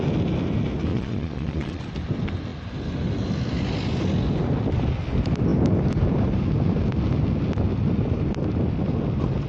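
Wind buffeting the microphone of a camera on a moving bicycle: a steady, fairly loud rush with a brief lull about a third of the way in and a few faint ticks about halfway through.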